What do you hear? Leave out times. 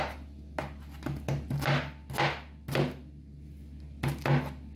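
Kitchen knife dicing fresh pineapple into cubes on a plastic cutting board: irregular sharp chops of the blade hitting the board, some in quick runs and others spaced out with short pauses.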